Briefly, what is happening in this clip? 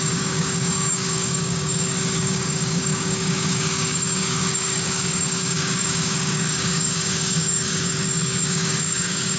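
Marine One, a Sikorsky VH-3D Sea King helicopter, running on the ground with its twin turbine engines.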